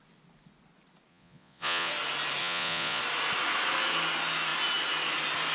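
A power tool starts cutting abruptly about two seconds in and runs steadily, a loud rasping noise over a constant low hum.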